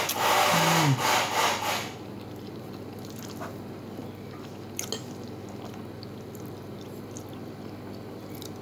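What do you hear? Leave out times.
Eating sounds: a fork clicking and scraping against a plate and chewing, in short scattered ticks over a steady low hum.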